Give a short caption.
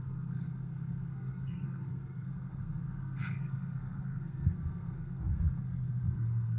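Steady low drone of a truck's engine and tyres, heard from inside the cab while driving on a snow-packed road.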